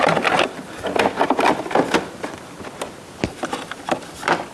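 Scattered light clicks and taps of small parts being handled and fitted by hand around a motorcycle's ignition switch, with one sharper knock about three and a half seconds in.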